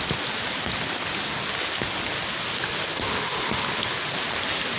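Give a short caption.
Steady rain falling on wet ground and foliage.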